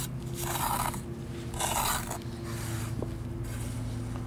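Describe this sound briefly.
A shovel and a steel hand trowel scraping through thick wet mortar, spreading a mortar bed for a stone slab.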